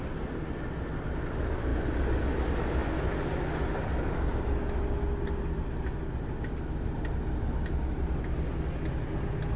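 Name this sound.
diesel locomotive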